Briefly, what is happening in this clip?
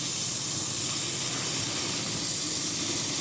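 CNC oxy-fuel cutting torch hissing steadily as its gas jet cuts through steel plate.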